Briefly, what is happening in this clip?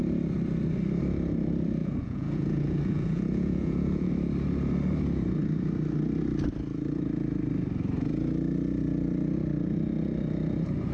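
Snowbike engine running under load.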